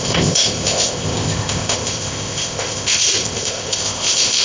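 Beef-rib broth with onions bubbling at a rolling boil in a pot, with a scatter of sharp popping clicks over a steady low hum.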